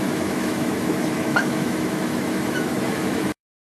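Whiteboard marker writing digits, with faint strokes and a short squeak about one and a half seconds in, over low room tone; the sound cuts off to silence near the end.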